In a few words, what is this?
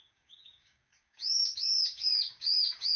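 prinia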